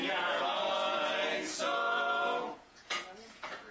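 Barbershop quartet singing a cappella in close harmony, moving through chords and ending on a held final chord that stops about two and a half seconds in. A couple of sharp clicks follow.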